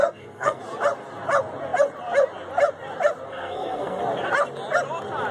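A dog barking in an even run of about nine barks, a little over two a second, then two more barks near the end, over crowd chatter.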